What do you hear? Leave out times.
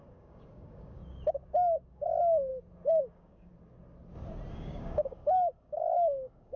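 Male spotted dove cooing.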